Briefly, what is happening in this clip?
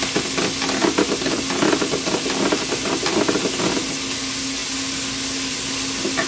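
Hand-cranked rotary drum grater shredding a block of mozzarella.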